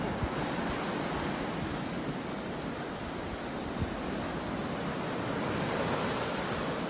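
Surf washing onto a sandy beach: a steady rush of breaking waves that swells a little about five and a half seconds in.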